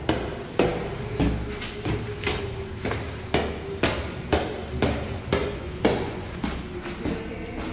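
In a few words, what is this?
footsteps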